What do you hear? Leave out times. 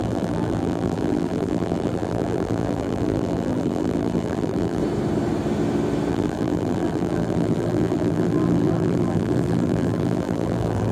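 Mercedes-Benz O345 Conecto G articulated bus's OM457hLA inline-six turbodiesel, running steadily.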